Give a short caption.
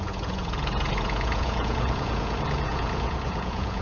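Tractor engine running steadily as the mini tractor pulls its trailer.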